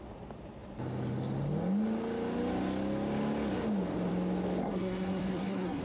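A vehicle engine pulling hard, coming in suddenly about half a second in. Its pitch jumps up about one and a half seconds in, holds steady, then drops a step about three and a half seconds in.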